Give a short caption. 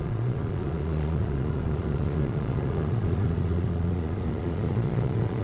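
Steady low hum of the Twilight Express Mizukaze's 87-series hybrid diesel train at a standstill: its underfloor diesel generator sets and equipment are idling. The deepest tones of the hum fade and return every so often.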